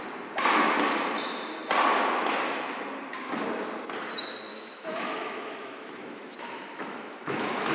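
Badminton rally: the shuttlecock is struck back and forth by rackets about every second and a half, each hit echoing in the hall. Short squeaks of court shoes on the wooden floor come between the shots.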